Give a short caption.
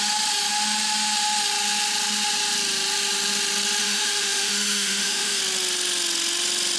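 Corded Hammerhead hammer drill in hammer mode with a half-inch carbide-tipped masonry bit, boring into old concrete.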